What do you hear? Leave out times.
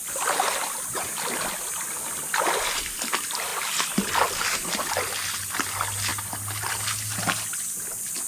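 Shallow river water trickling and splashing, with many irregular small splashes and knocks over a steady high hiss.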